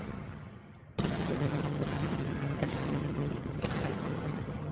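Black-powder guns firing blanks: about five shots, the loudest about one and a half seconds in, each trailing a long rumbling echo that overlaps the next.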